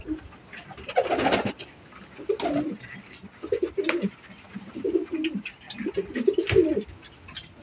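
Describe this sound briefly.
Pakistani flying pigeons cooing over and over, in short low phrases, with a few brief rustles.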